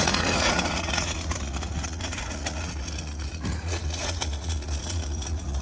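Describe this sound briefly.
Outdoor ambient noise: a steady rushing hiss over a low rumble, with scattered light clicks and scrapes.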